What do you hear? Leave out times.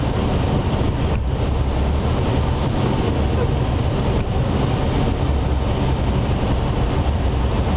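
Steady rush of airflow with a low drone inside the cockpit of a Schweizer SGS 2-33A glider on aerotow.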